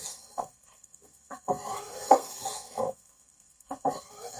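Steel cleaver blade stroked across a fine bonded oilstone: rasping scrapes in separate strokes with short quiet gaps, the longest about two seconds in and another starting near the end. This is the fine honing of an edge that has already been sharpened.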